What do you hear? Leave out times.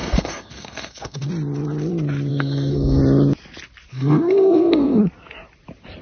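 A cat's long, low yowls, three drawn-out calls with the last one rising and falling, with scattered crunching clicks between them from a dog gnawing a bone.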